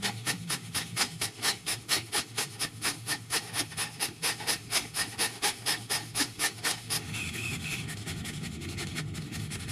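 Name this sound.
woodworking hand tool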